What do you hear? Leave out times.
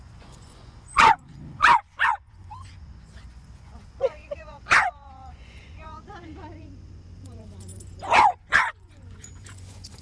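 Small dogs playing tug-of-war over a rope toy.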